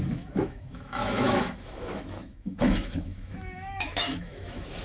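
Metal pots and utensils being handled: scattered clinks and knocks, a short scrape, and one sharp knock a little before halfway. A brief high wavering tone sounds just before the last knock.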